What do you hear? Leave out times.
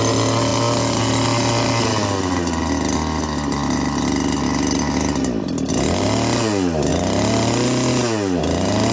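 Small Robin petrol engine on a portable water pump, running steadily just after being pull-started.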